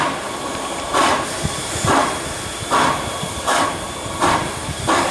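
Steam locomotive letting off steam: a steady hiss with short puffs of steam about every second.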